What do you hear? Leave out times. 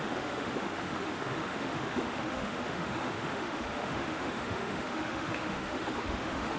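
Shallow creek water flowing over bedrock ledges and around rocks: a steady rushing and trickling.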